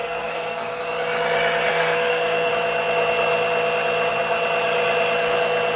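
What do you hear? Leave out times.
Small motorised oil-suction pump running steadily, drawing engine oil up a tube from the sump.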